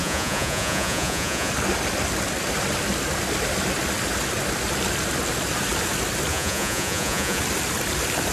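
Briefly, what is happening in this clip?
Steady rushing of flowing water, an even splashing stream sound that does not change.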